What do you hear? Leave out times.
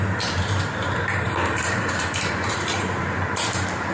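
Close-up eating sounds of a person eating by hand: chewing and wet mouth clicks, with fingers pressing and picking at rice, over a steady low hum.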